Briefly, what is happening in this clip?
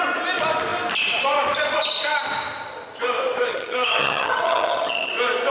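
A basketball being dribbled on a hardwood gym floor, with sharp repeated bounces. Voices of players and spectators echo around the hall throughout.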